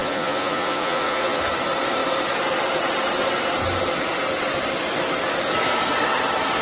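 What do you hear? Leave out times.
Handheld hair dryer running on high heat.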